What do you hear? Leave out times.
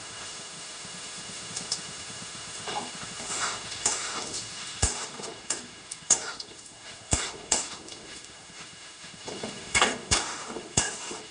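Steel spatula stirring leafy greens in a stainless-steel wok over a steady frying sizzle.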